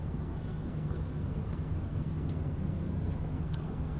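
A steady low hum and rumble of background noise in a hall, with a few faint ticks.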